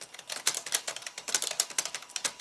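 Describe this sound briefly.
Typing on the IBM ThinkPad 760XL's long-travel laptop keyboard.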